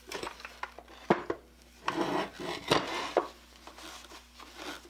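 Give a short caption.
A Black & Decker router's plastic housing being handled on a wooden workbench: scattered clicks and knocks as it is turned and set down, with stretches of rubbing as a paper towel wipes the dirt off it.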